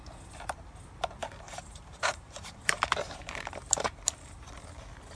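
Scattered small clicks and scrapes of a plastic trail camera being handled as an SD memory card is pushed into its slot. The sharpest clicks come around the middle.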